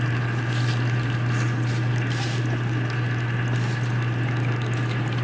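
Water running steadily through a sand stream table, over a constant low hum. A single short click comes a little before the end.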